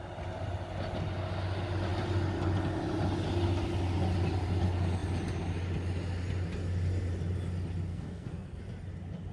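Diesel train engine running with a deep steady drone and rolling noise, growing louder to a peak about three and a half seconds in and then easing off as it goes by.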